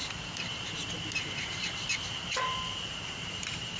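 Ferrocerium fire-starter rod scraped hard with a striker in a series of quick, sharp strokes at irregular intervals, the strongest about two and a half seconds in, throwing sparks to light feather-stick kindling.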